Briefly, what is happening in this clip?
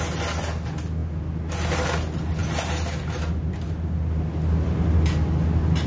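Metal automatic transmission parts being handled on a steel workbench: a few sharp clinks.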